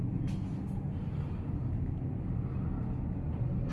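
Kone passenger lift car travelling down, a steady low rumble of ride noise from the moving car, with a short click about half a second in and another near the end.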